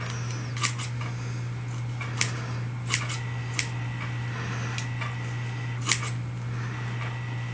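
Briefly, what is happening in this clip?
Scissors snipping through black mesh netting: a string of sharp, irregularly spaced clicks and cuts, with a steady low hum underneath.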